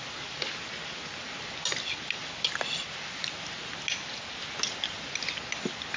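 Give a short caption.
Irregular light clinks and clicks of metal utensils against dishes, over a steady background hiss.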